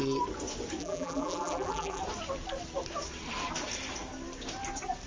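Tetra laying hens clucking softly, a run of quiet, wavering calls from the flock.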